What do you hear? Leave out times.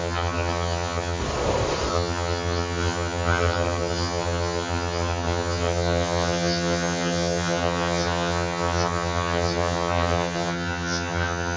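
Outdoor wetland ambience: a steady low wind rumble on the microphone, swelling a little mid-way.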